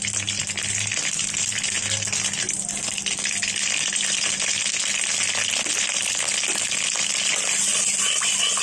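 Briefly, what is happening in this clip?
Melted butter and oil sizzling in a hot kadai, the sizzle growing steadily louder as the fat comes up to heat, with a steel spatula stirring through it.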